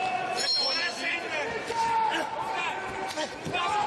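Men's voices shouting, broken by a few short thuds.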